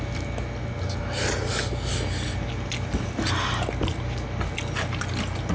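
People chewing and smacking their lips while eating rice and meat stew with their hands, with scattered small clicks and a couple of brief soft hisses over a steady low hum.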